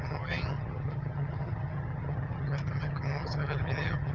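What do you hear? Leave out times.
Steady drone of a car heard from inside the cabin while driving, engine and road noise with a strong low hum.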